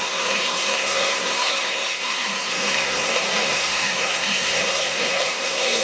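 TackLife corded mini circular saw running and cutting through an OSB sheet. The motor holds a steady pitch under the hiss of the blade in the wood.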